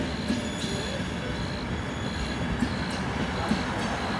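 ÖBB passenger coaches rolling past at speed: a steady rush of wheels on rail, with a few sharp clacks as wheels pass over rail joints.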